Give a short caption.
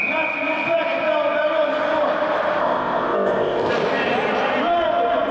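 Ice hockey game in an echoing indoor rink: players' indistinct voices and shouts, with scattered knocks of sticks and puck on the ice and boards.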